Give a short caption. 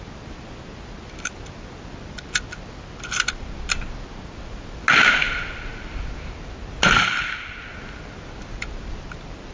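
Five rifle shots on a covered firing range, irregularly spaced, each trailing off in a short echo under the roof. Between them come many light metallic clicks and rattles of rifles being handled.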